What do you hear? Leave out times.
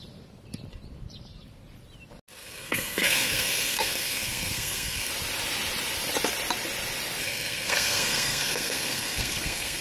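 Hands mixing wet, marinated chicken pieces. After a short lull, a steady hiss with several sharp knocks and scrapes of a metal spatula against a steel wok as the chicken is moved into it.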